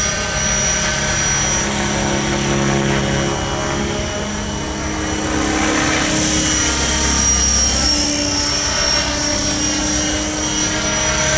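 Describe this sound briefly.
600-size radio-controlled model helicopter in flight: a steady high-pitched whine over the chopping of its rotor blades. It grows louder and fades several times as it flies past and turns.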